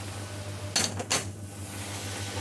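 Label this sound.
spoon and pan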